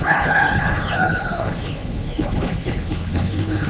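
A rooster crowing once near the start: a long held call that drops in pitch at the end.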